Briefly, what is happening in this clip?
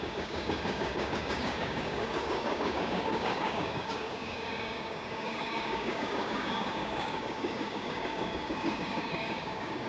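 Freight train of boxcars and tank cars rolling past at speed: a continuous noise of steel wheels on rails that swells and eases as the cars go by, with faint steady ringing tones above it.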